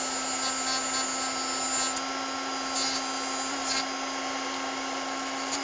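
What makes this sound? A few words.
rotary tool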